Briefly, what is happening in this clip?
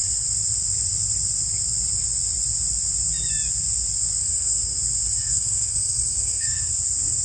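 Steady, high-pitched chorus of insects shrilling without a break, with a few faint short bird chirps scattered through it over a low background hum.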